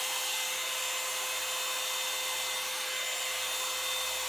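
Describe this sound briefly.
Revlon Salon one-step hair dryer and styler (paddle-brush hot-air dryer) running steadily on its high setting while it is drawn through a section of wet hair.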